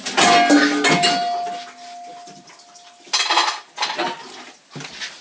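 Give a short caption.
Dog bowls clattering in a kitchen sink as a puppy pushes them around: three bouts of clatter.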